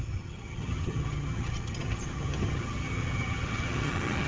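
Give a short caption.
A motor scooter passes close by.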